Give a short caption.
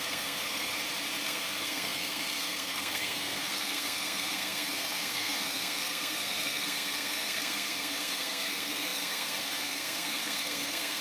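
Band sawmill running steadily: its motor and moving band-saw blade make a loud, even machine noise with a strong high hiss.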